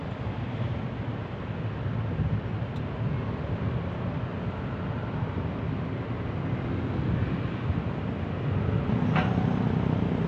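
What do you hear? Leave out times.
Road traffic at a busy intersection heard from a motorcycle waiting at a red light: a steady wash of engine and road noise.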